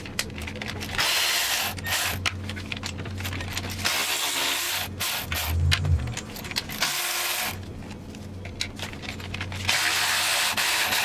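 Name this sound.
cordless ratchet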